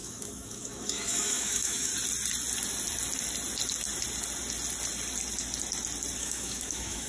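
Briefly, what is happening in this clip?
Breaded chicken breasts frying in shallow oil in a pan.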